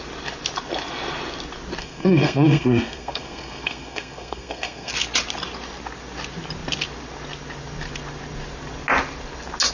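Close-miked chewing of a crunchy hard-shell beef taco, with scattered small crunches and mouth clicks. A short voiced hum or murmur comes about two seconds in, and two sharper clicks come near the end.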